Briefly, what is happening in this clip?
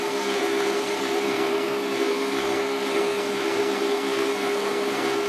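Small portable electric pressure washer running steadily, its motor-pump humming at one fixed pitch with a hiss of spray as water is jetted onto the coil of a split AC indoor unit.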